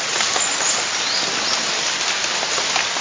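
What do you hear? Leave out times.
Light, steady pattering and splashing on a catfish pond's water surface, with scattered small clicks. A few short, high chirps sound over it.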